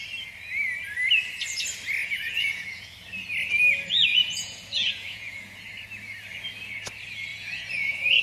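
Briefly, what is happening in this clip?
Many small birds chirping and twittering at once, a dense chorus of short overlapping calls that keeps on without pause.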